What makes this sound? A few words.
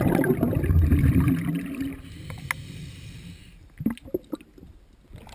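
scuba bubbles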